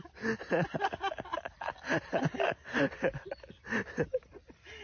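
A person's voice in quick, broken syllables, fading near the end.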